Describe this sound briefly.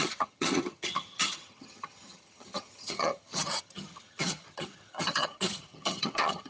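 Hand screwdriver turning screws out of the aluminium heat-sink cover of an inverter welding machine.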